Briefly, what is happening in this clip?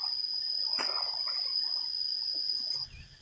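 Insects droning.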